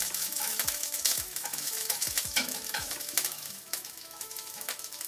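Hairtail (beltfish) rolls sizzling in shallow oil in a nonstick wok, now fully cooked. The steady sizzle is broken by scattered sharp clicks of chopsticks tapping the pan as the pieces are pushed aside, and it quietens a little in the second half.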